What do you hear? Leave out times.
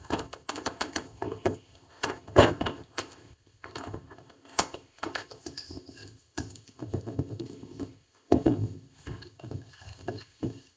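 Carpenter's pincers and a flat blade prying a nailed wooden trim strip off an old wooden chest and pulling out its old nails. The sound is irregular clicks and knocks with scraping of metal against wood, in short bouts with brief pauses.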